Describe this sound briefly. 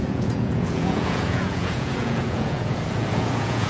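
Steady street-stall ambience: a continuous low rumble of traffic and background noise with no distinct events.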